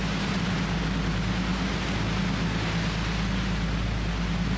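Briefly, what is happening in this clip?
Sightseeing boat's engine running steadily, with water rushing and splashing from the wake.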